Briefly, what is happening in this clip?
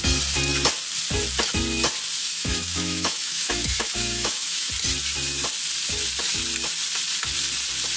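Vegetables sizzling in a hot metal wok while a spatula stirs and tosses them, scraping and clinking against the pan.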